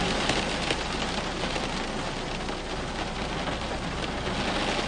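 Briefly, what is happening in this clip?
Steady rain falling with a dense patter of drops, under a low rumble of thunder in a night thunderstorm.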